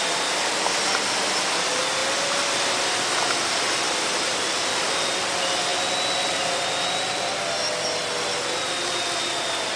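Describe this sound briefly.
Cheerson CX-20 quadcopter's motors and propellers whirring in flight, their pitch wavering as the craft works against gusty wind, over a steady rush of wind on the microphone.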